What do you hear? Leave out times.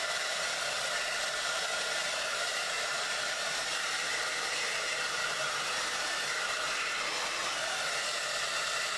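Handheld hair dryer running steadily as it blows on wet curly hair: a constant, fairly quiet rushing hiss with a faint steady whine in it.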